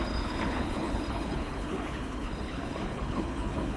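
Luas light-rail tram running close by with a low rumble, its wheels squealing on the rails in a high steady tone that fades out about one and a half seconds in and briefly comes back about a second later.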